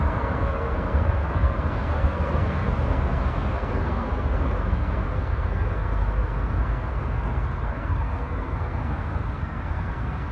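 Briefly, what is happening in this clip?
Shallow river water rippling steadily over stones, over a constant low rumble.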